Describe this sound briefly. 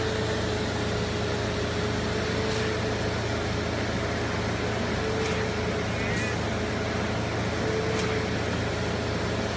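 Concrete boom pump trucks running steadily on their diesel engines.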